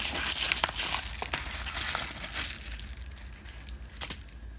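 Yellow padded paper mailer being torn and crinkled open by hand: papery rustling and crackling, dying down after about three seconds to a few faint clicks.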